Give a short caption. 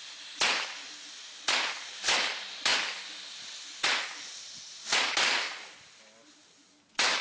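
Weco 20-cracker Chinese firecracker chain going off.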